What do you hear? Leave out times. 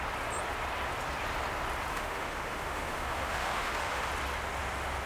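Steady wash of choppy harbour waves with a low steady rumble underneath.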